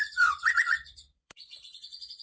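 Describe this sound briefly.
White-rumped shama singing: phrases of rich whistles that slide up and down, alternating with fast, high chattering trills.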